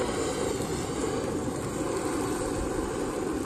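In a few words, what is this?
noise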